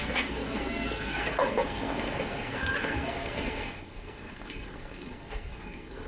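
Chickens and other birds calling, with a few sharp clicks, over a soft haze of background noise; about three and a half seconds in, the sound drops suddenly to a quieter background with a couple of faint clicks.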